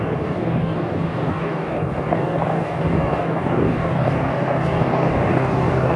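Engines of heavy lifting equipment (large cranes and a telehandler) running steadily during a lift, a constant low drone with a small click about two seconds in.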